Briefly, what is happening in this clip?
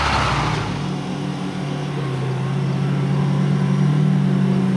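Oshkosh LVS truck's two-stroke V8 diesel engine running.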